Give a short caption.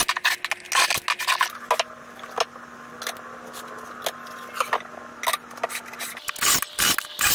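Pine boards being handled on a workbench: wood scraping and sliding over the bench top, with many short knocks and clicks of boards and tools being set down.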